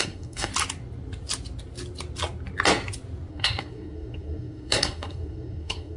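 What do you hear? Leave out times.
Slime being worked by hand: irregular sticky clicks and small pops.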